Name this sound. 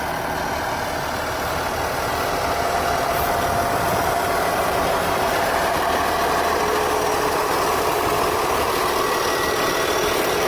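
tractor engine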